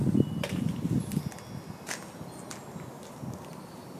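A person's footsteps and movement, shuffling for the first second and a half and then quieter, with a few faint sharp clicks.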